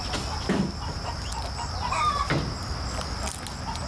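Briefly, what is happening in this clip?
Hens clucking softly and intermittently, a few short clucks.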